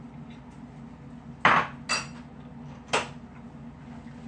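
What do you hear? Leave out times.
A metal spoon knocking against a ceramic bowl: a few faint clicks.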